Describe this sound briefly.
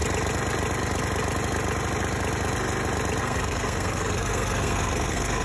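Craftsman self-propelled push mower's single-cylinder engine running steadily at idle with its crankcase completely dry, no oil in it.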